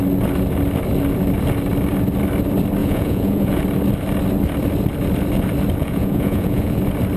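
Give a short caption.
Engines of a 36-foot Cigarette Gladiator powerboat running at speed.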